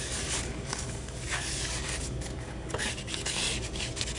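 Paper rustling and rubbing as tags and pages of a handmade junk journal are handled and a paper tag is slid into a paper pocket, with a few light taps.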